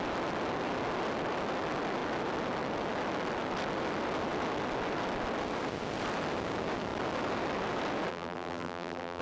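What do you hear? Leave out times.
Airflow rushing over the onboard camera of a Skywalker FPV radio-control plane in flight: a steady rush that grows gradually louder.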